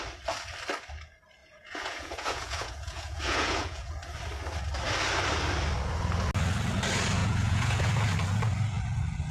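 Hands digging into and scooping dry, gritty concrete mix of small stone chips in a plastic bucket, letting it pour back: a grainy rustle and crunch in several bursts, over a low rumble in the second half.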